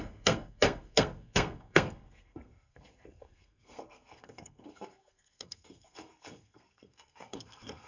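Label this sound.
knocking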